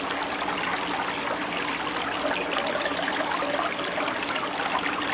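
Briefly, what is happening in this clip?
Shallow stream flowing and trickling over flat stones in a steady babble.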